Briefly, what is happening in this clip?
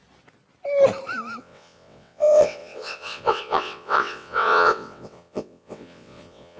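A man laughing helplessly in several high-pitched, strained bursts, trying to hold it in, with short silences between the fits.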